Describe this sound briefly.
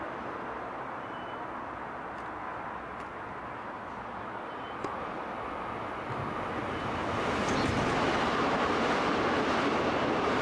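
AREX electric train running past the station platform behind its platform screen doors.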